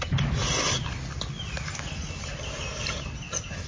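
Eating cooked snails: sharp clicks of snail shells and toothpicks, with a short slurp about half a second in as the meat is sucked out.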